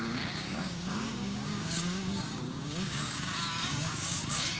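Motocross dirt bike engines revving, their pitch rising and falling repeatedly as the riders work the throttle over the track's jumps.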